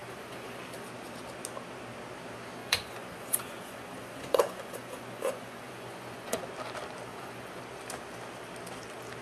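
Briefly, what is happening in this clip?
Steady low room hum with a few scattered light clicks and taps from handling a plastic cereal container and spoon.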